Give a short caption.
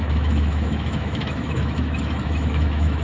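Hino diesel engine running steadily under way, heard from inside the cab.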